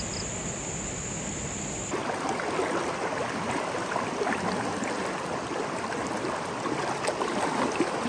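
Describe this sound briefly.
Insects trilling steadily, crickets among them, over the rush of a river.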